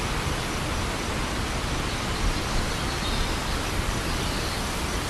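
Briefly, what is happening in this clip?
Outdoor field ambience: a steady rustle of wind through ripe wheat, with a low, uneven wind rumble on the microphone.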